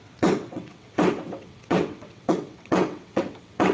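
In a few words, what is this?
knocking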